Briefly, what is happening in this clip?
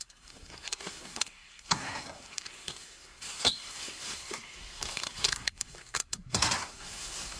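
Plastic garbage bags rustling and crinkling as they are pulled about, with irregular clinks and knocks of glass bottles and aluminium cans against each other.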